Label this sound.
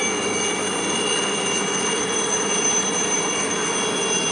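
helicopter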